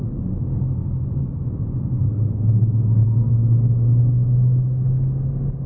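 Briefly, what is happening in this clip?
Hyundai Elantra driving with a steady engine and road rumble.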